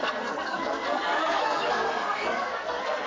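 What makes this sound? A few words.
laughter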